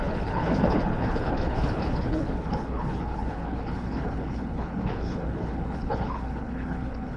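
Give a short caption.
Running noise inside a JR 683 series limited-express motor car at speed: a steady rumble of wheels on rails and the car's traction equipment, with faint held tones above the rumble.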